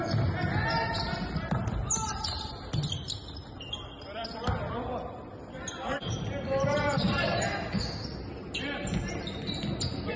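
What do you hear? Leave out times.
A basketball bouncing on a hardwood gym floor during play, with players and onlookers calling out, all echoing in a large gymnasium.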